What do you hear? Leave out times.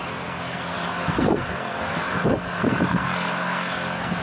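Wind buffeting the microphone in irregular gusts, over a low steady hum from an outboard-powered inflatable boat.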